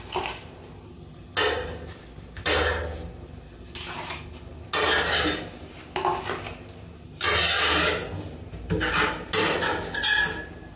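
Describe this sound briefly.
Steel spatulas clinking and scraping on a steel ice-cream cold plate as rolled ice cream is scooped up, in about fifteen separate strokes, a few of them longer scrapes.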